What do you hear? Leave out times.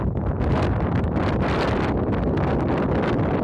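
Strong wind buffeting the microphone, loud and gusting.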